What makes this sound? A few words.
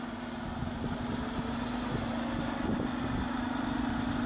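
fire engine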